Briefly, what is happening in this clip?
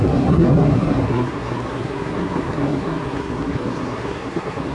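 Steady rain with two rolls of thunder.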